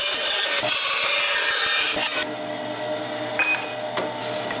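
Woodworking bandsaw cutting a sheet of aluminium: a loud, even cutting noise for about two and a half seconds, then quieter as the blade runs on with the cut eased off, with a brief high squeal a little before the end.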